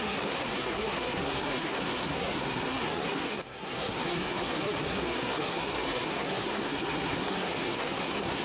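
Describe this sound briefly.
Waterfall plunging into a pool.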